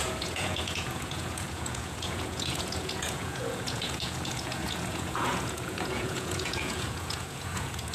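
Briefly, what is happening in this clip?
Battered kepok banana pieces deep-frying in hot oil in a wok, sizzling with a steady crackle of small pops. A metal spatula now and then knocks against the pan as it stirs and turns the pieces.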